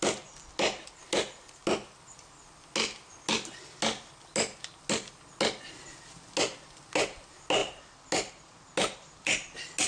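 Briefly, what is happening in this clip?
Cold Steel Trail Hawk tomahawk chopping into a hard seasoned elm log.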